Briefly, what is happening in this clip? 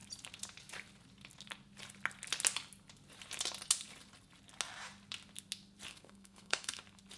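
Clear slime packed with plastic pony beads squeezed and kneaded by hand, giving irregular crackling and clicking with a few louder pops.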